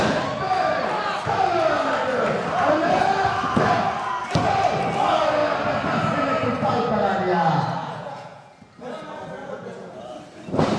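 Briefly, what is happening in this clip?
Wrestlers' bodies slamming onto the canvas of a wrestling ring several times.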